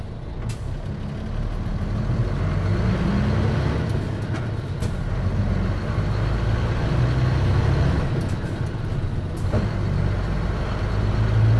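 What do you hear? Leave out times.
Inside a 1997 Mitsubishi Fuso Aerostar KC-MP717P city bus with a manual gearbox: the diesel engine idles steadily at a stop.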